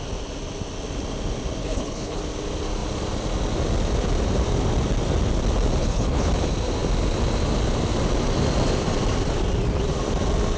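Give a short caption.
Triumph Tiger 800 three-cylinder motorcycle engine running under way, with heavy wind rush on the microphone.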